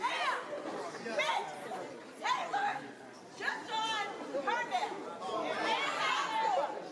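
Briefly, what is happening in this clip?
Several women's voices shouting and chanting over one another, with crowd chatter around them.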